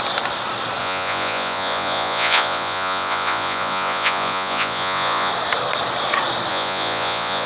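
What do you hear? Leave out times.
Steady chorus of late-summer insects, a constant high-pitched trill.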